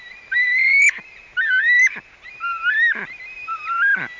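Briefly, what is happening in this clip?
A juvenile eagle's begging calls.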